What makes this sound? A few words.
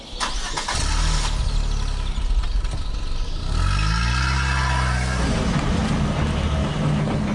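diesel engine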